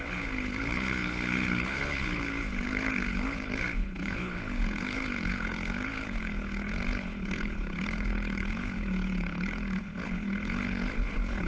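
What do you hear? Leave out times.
Enduro motorcycle's single-cylinder engine, heard from a camera on the bike, revving up and down while riding a rough dirt trail uphill, with occasional knocks and clatters.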